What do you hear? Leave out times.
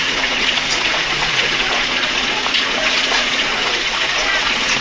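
Steady rushing noise of running water, even throughout, with a few faint clicks.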